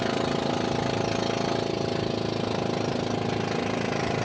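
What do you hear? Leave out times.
Outrigger boat's engine running steadily under way, with water and wind rushing past the hull.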